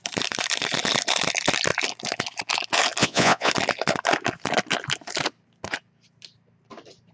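Foil wrapper of a 2018 Panini Unparalleled football card pack crinkling as it is torn open and crumpled, a dense, rapid crackle that stops about two-thirds of the way through. A few light clicks follow near the end.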